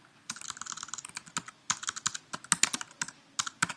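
Typing on a computer keyboard: an irregular run of quick key clicks as a terminal command is typed.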